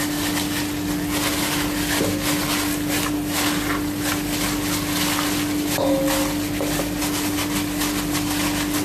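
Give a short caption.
Plastic-gloved hand rubbing seasoned raw chicken pieces in a stainless steel bowl.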